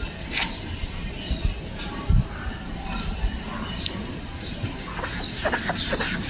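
Foam applicator pad rubbing over car window glass, with a run of short rubbing strokes near the end. Faint bird calls sound in the background, and a dull bump comes about two seconds in.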